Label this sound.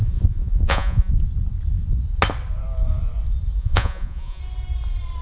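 tool strikes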